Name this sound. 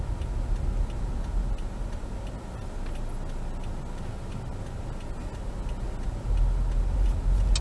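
car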